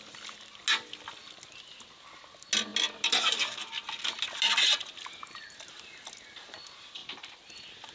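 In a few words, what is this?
rooster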